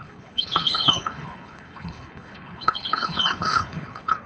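A bird calling, a short high phrase with a falling end repeated about every two seconds, with quick clicking notes around each phrase.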